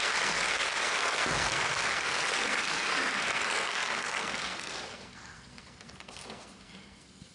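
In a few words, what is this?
audience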